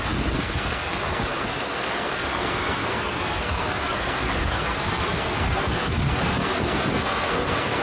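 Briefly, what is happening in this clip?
Heavy rain pouring steadily, with gusts of wind buffeting the microphone.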